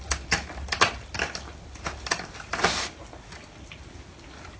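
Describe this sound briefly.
Tabby kitten's claws scratching and picking at a corrugated cardboard scratching pad.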